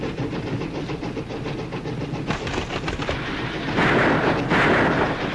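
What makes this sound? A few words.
train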